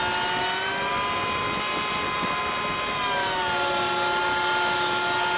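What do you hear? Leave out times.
Band sawmill running with a steady pitched hum.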